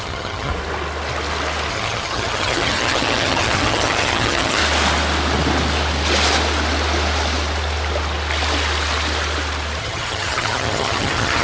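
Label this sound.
waves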